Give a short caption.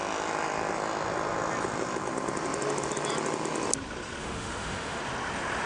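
Steady engine noise from a helicopter.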